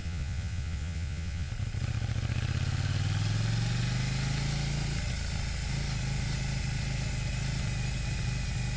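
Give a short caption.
KTM 790 Duke's parallel-twin engine running through its stock exhaust while being ridden, the engine note rising under throttle and dropping back several times as gears are changed.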